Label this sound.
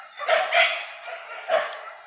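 dog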